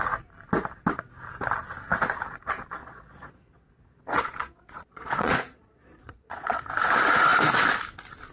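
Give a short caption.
Foil and plastic snack wrappers crinkling and tearing as Choki Choki packets are handled and torn open by hand.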